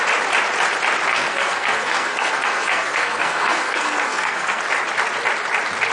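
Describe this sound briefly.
Audience applauding.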